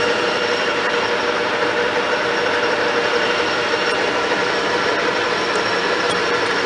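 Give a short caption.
Metal lathe spindle running steadily with a gear whine while a single-point tool cuts a 2 1/4-inch cold-rolled steel bar, the cut adding a steady scraping hiss.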